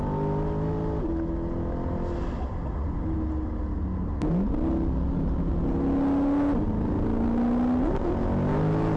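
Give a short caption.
Lingenfelter twin-turbo 427 LT2 V8 in a C8 Corvette under hard acceleration, heard from inside the cabin: the engine note climbs in pitch and snaps down at each quick upshift, several times in a row.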